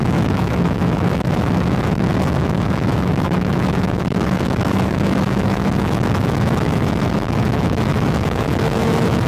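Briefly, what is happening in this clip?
Honda CB400 motorcycle engine running steadily at highway cruising speed, around 100 km/h, its drone holding an even pitch, with wind rushing over the bike-mounted microphone.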